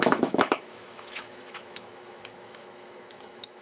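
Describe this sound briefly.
Small metal parts and hand tools being handled.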